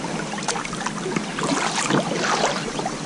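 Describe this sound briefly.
Water lapping against a plastic kayak hull, with scattered light knocks and clicks on the boat.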